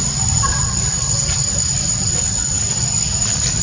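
Steady high-pitched insect drone over a low rumble, with a few faint short chirps in the first second and a half.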